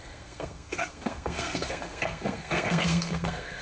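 Light, irregular clicks and rustles of a small cardboard product box being handled and turned over in the hands.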